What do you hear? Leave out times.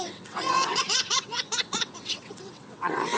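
A toddler laughing, giggles coming in repeated short bursts throughout.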